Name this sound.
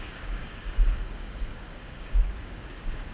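ocean surf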